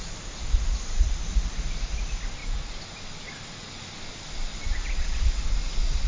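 Outdoor summer ambience: a steady high drone of insects with a few faint bird chirps, and wind gusting on the microphone as an uneven low rumble.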